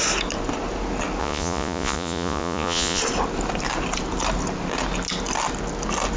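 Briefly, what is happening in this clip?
Close-up chewing and crunching of mouthfuls of papaya salad with rice noodles and seafood.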